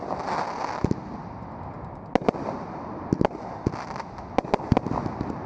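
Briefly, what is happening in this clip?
Consumer fireworks display: cakes, comets and peony shells launching and bursting in quick succession. A dense run of sharp bangs goes on throughout, with crackling between them.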